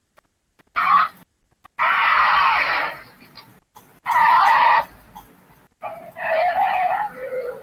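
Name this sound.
cougar and bear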